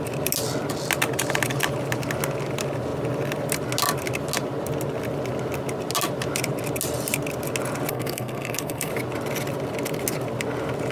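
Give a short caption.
Scattered light clicks and taps of small parts being handled: a screwdriver and loose screws set down on a tabletop, and a plastic visor being worked in behind the facemask of a mini football helmet, over a low steady room hum.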